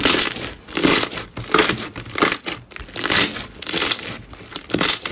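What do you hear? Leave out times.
Hands pressing, poking and squishing soft foamy slime, which gives sticky crackles and pops.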